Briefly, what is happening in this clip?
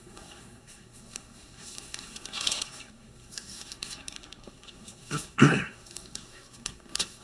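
Paper Bible pages being leafed through and rustled while a passage is searched for.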